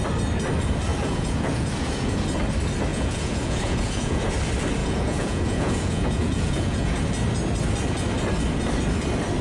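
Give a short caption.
Freight train of covered hopper cars rolling past close by: a steady, loud rumble of steel wheels on rail, with clickety-clack as the wheels cross rail joints.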